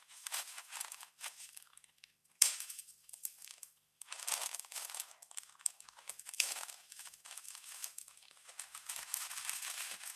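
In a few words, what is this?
packaging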